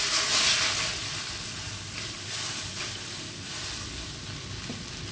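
Coconut milk poured into a hot nonstick wok, sizzling: a dense hiss, loudest as the pour begins, that slowly dies down as the milk spreads and cools the pan.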